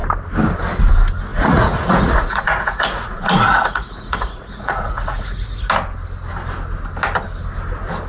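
Irregular metallic clicks, knocks and clanks of hand tools and parts being worked by hand inside a tractor's engine bay.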